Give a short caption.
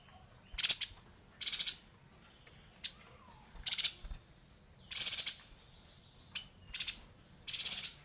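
Yuhina calling over and over.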